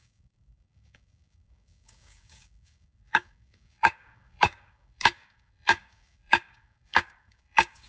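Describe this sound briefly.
A wooden baton striking the spine of a Bear Forest Knives Woods Butcher, an 80CRV2 steel fixed-blade knife, to drive it down through wood in subzero cold.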